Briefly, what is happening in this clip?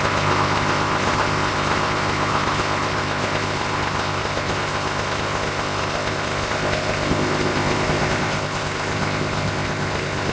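Tractor engine running steadily with a rhythmic chugging knock.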